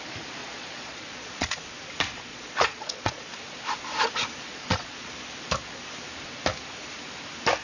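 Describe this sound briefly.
Irregular sharp knocks and clicks, many of them scattered unevenly, over a steady hiss.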